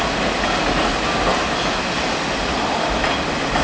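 Hanshin electric train cars rolling along depot tracks: a steady rumble of wheels on rail.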